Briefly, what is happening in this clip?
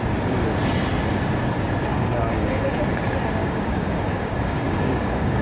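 Airport terminal hall ambience: a steady background of air-handling noise and distant voices.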